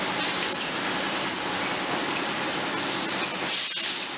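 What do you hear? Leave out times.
Bottling-plant machinery running.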